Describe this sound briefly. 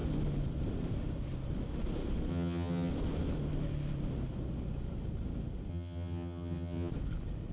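Suzuki RM-Z 450 single-cylinder four-stroke dirt bike engine, heard from on board while riding a rough trail, rising and falling with the throttle.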